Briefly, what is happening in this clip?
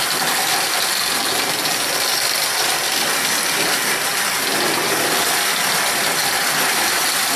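Vintage tinplate toy train running around an O27 track loop.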